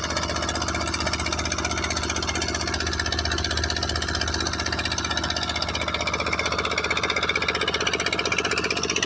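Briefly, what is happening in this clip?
A small fishing boat's inboard engine running steadily while the boat is under way.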